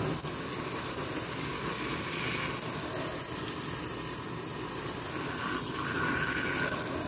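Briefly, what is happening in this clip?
Kitchen faucet sprayer running onto a stainless steel sink, rinsing dish-soap foam down the drain: a steady hiss and splash that swells and fades as the spray moves around the basin.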